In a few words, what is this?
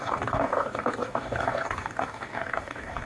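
pouring water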